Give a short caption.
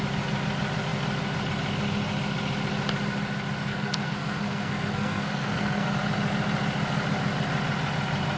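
Diesel engine of a truck-mounted crane running steadily at a constant pitch, a low, even hum.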